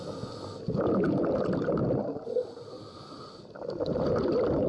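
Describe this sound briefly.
Scuba regulator breathing underwater.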